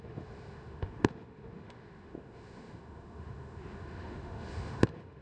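Aerial firework shells bursting in the sky: two sharp booms close together about half a second in, the second the louder, and another boom near the end, over people talking.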